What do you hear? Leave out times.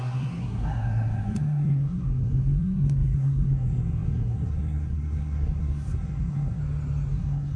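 Dodge Challenger HEMI V8 heard from inside the cabin, running at cruise.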